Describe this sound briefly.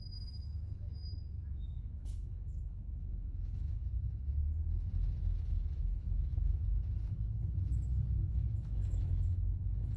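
Inside a moving city bus.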